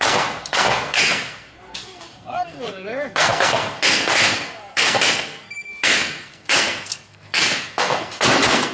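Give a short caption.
Pistol fired rapidly in strings of shots, often in quick pairs, dozens of shots in all.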